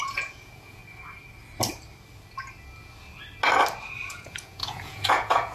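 A few sharp clinks and knocks of kitchen handling: a metal spoon, ceramic bowl and bottle on a stone countertop, the loudest about three and a half seconds in and a quick cluster near the end.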